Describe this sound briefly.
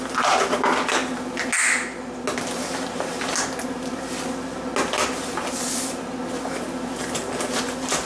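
Plastic lunch containers clicking and knocking as they are handled and set down on a countertop.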